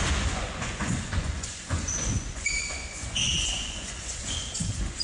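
Indoor football play: several short, high-pitched squeaks of sports shoes on the hall floor, among scattered thuds and shuffling of feet and ball.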